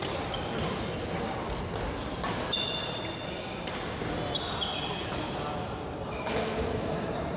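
Badminton rackets striking shuttlecocks, sharp hits scattered through with the loudest a little under three seconds in, together with short high squeaks of shoes on the court floor.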